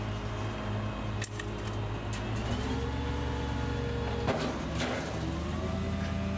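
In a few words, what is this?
garbage truck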